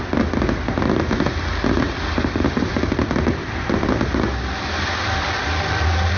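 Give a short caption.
Fireworks display.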